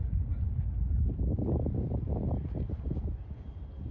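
Wind buffeting the phone's microphone: a low rumble that gusts rougher in the middle.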